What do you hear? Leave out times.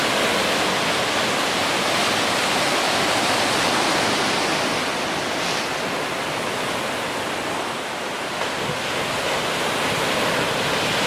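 Ocean surf breaking on rocks and washing through a rocky shoreline: a continuous rushing roar of water, growing louder as the bigger waves come in.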